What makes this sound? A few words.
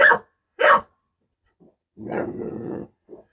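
dog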